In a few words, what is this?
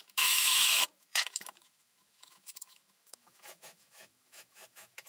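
chainsaw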